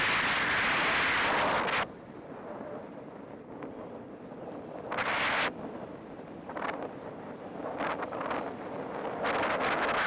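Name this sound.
wind noise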